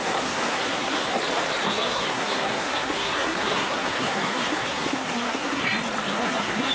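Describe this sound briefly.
Steady trickle of shallow running water.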